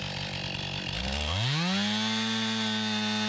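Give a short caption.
Gas-powered Stihl chainsaw cutting into the base of a large poplar trunk.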